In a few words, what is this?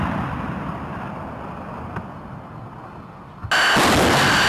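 tank gun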